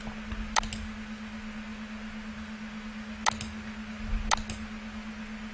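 Computer mouse button clicking, three faint sharp clicks: one about half a second in, then two more a second apart. A steady low electrical hum runs underneath.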